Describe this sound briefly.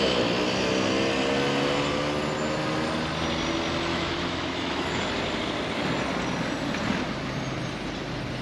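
City road traffic: cars and other vehicles driving past close by over a steady traffic noise.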